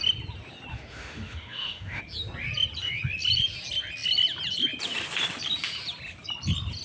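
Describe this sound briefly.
Birds chirping over and over in short rising and falling calls.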